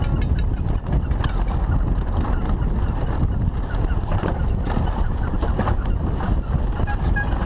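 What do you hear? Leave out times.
Wind rushing over the bike-mounted camera's microphone and the rattle of a Lapierre Spicy full-suspension mountain bike going fast over rough dirt trail, a steady loud rumble broken by frequent clicks and knocks from the bike.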